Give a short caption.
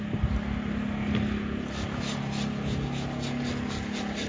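Plastic fish scaler scraping the scales off a whole trevally on a wet wooden board.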